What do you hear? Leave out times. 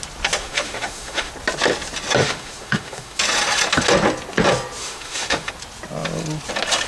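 Scattered clicks, knocks and scrapes of electrical wires and a PVC conduit fitting being worked up through a knockout into an electrical panel.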